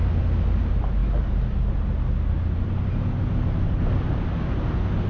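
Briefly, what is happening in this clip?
Truck driving, with steady engine and road noise.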